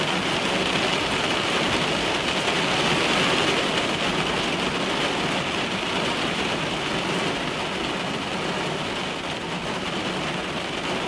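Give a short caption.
Rain drumming on a car's roof and windshield, heard from inside the cabin: a dense, steady patter that swells slightly a few times.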